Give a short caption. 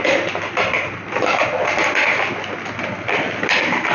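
A cardboard shipping box being torn open by hand: irregular tearing, crinkling and scraping of cardboard and packing tape, with scattered sharp crackles.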